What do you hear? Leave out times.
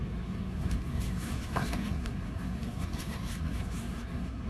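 Printed cards, postcards and a cardboard box being handled and shuffled: scattered light clicks, taps and rustles.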